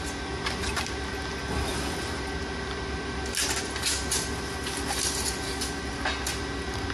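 Steady hum of a metal-shop machine running, the tube-cutting disc machine, with a few sharp clicks and clinks scattered over it, the loudest two about three and three and a half seconds in.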